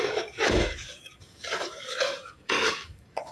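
Gift boxes and wrapping being handled: a series of short rustles and scrapes, with one sharper knock about half a second in.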